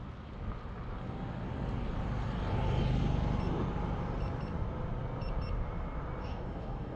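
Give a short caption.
Riding noise from a Begode A2 electric unicycle: wind on the microphone and tyre rumble over brick paving, with a thin whine that wavers up and down with speed.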